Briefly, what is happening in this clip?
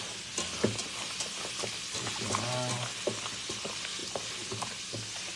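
Baking soda and vinegar fizzing in a stainless steel pot, a steady crackling hiss.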